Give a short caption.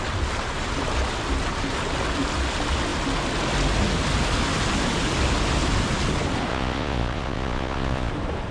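Steady, loud rush of flowing water.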